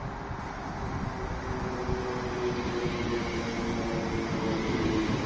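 First Capital Connect Class 319 electric multiple unit arriving at the platform: a rumble of wheels on the rails with a steady motor whine, growing louder as the train draws alongside.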